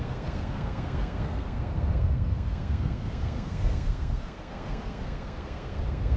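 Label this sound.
sea waves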